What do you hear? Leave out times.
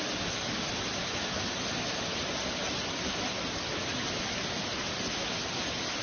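Steady rush of water from an artificial waterfall spilling over rockwork into a pool: an even hiss with no breaks.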